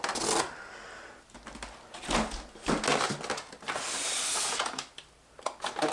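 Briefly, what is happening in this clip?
Cardboard shipping box being lifted and slid off a styrofoam packing block.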